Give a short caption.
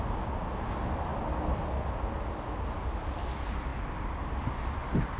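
The driver's door of an Opel Corsa-e being opened.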